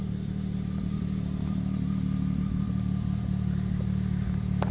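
Can-Am Maverick X3 side-by-side's turbocharged three-cylinder engine idling with a steady low hum, with a single sharp click about four and a half seconds in.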